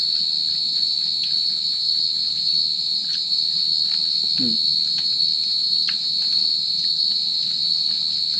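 Crickets trilling in one steady, unbroken high-pitched chorus, with a few faint clicks over it.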